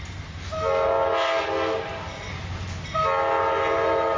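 Approaching Amtrak diesel locomotive sounding its multi-chime air horn: two long blasts, each a little over a second, over a steady low rumble from the train.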